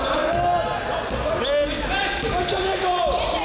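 A basketball being dribbled on a hardwood gym floor during a game, with short high squeaks and voices echoing around the hall.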